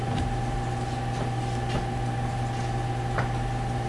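Steady low electrical hum with a fainter higher tone held over it, and a few faint clicks, as from a computer mouse.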